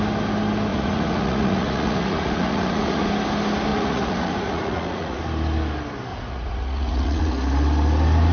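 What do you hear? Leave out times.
Caterpillar D6R XL bulldozer's diesel engine running steadily under load while the dozer works soil with its blade.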